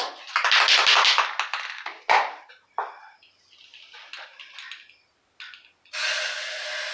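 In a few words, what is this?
spray can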